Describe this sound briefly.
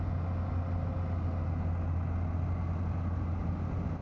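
Diesel engines of a Hyundai Robex 210 crawler excavator and a farm tractor running steadily while the excavator loads soil into the tractor's trolley.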